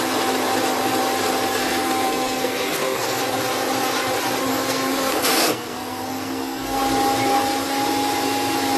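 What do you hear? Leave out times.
Electric mixer grinder running steadily with a motor whine, grinding biscuits to powder in its steel jar.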